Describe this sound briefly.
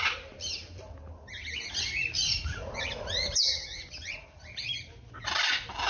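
Birds calling.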